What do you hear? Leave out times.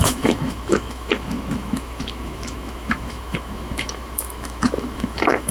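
Close-miked chewing and wet mouth sounds of someone eating raw sashimi and rice.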